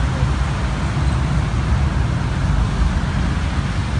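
Road traffic driving through floodwater: a steady wash of engine and tyre noise as cars splash through standing water on the road, with a heavy low rumble.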